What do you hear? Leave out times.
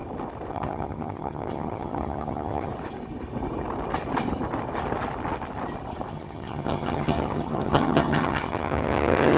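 Passenger train running at speed, heard from an open coach door: a continuous rush of wheels on rails and wind.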